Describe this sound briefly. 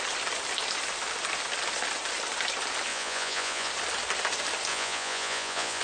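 Steady rain falling, a continuous hiss with scattered drop ticks.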